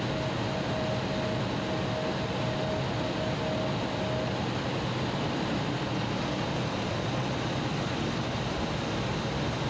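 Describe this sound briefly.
Cabin noise of an Embraer E175 on the runway.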